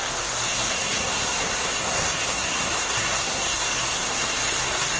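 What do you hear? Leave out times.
Helicopter running on the ground, its turbine engine and rotor making a steady rushing noise with a thin, constant high-pitched whine.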